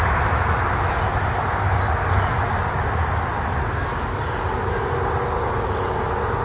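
Steady high-pitched insect chorus trilling without a break, over a low rumble.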